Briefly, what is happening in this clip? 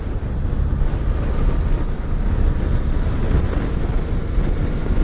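Motorcycle on the move at a steady pace: wind rushing over the helmet microphone, with the engine running underneath.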